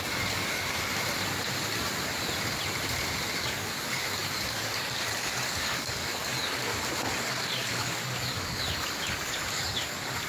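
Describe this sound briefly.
Bamboo grove moving in the wind: a steady rustling hiss of leaves.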